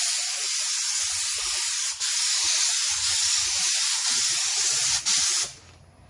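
Gravity-feed paint spray gun spraying clear coat: a steady, loud hiss of air and atomised finish that starts abruptly, breaks off briefly twice, and stops about a second before the end.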